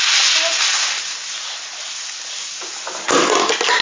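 A surprise-filled firecracker's fuse hissing for about three seconds, then a sharp bang a little after three seconds in as it goes off, followed by a clatter of small things landing.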